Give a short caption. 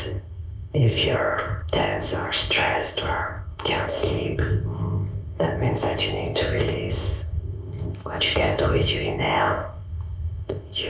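A woman whispering slowly in short phrases, with pauses between them.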